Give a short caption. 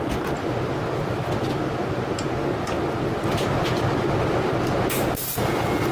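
TIG welding a small steel T-fitting onto a throttle pedal rod: a steady arc hum over a constant machine hum.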